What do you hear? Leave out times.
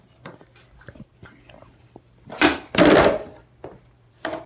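Skateboard attempts on concrete.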